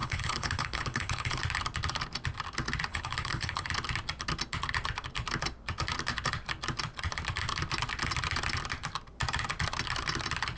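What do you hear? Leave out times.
Continuous fast typing on a Compaq-branded Cherry G80-1800 keyboard (G80-1838HPU) with vintage PCB-mounted Cherry MX Brown tactile switches, Cherry doubleshot keycaps and clipped, lubed stabilizers: a dense patter of key clicks and bottoming-out clacks.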